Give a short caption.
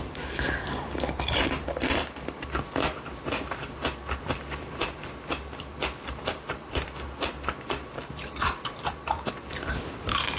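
Close-miked biting and chewing of tanghulu, the hard candied-sugar shell on the fruit cracking between the teeth in many sharp, irregular crunches.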